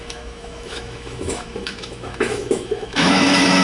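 Bill acceptor on a coin-dispensing bill changer taking in a 50-peso banknote: a few faint clicks, then about three seconds in its motor whirs steadily as it pulls the note in for checking.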